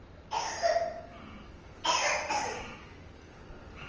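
A woman coughing twice, two short coughs about a second and a half apart.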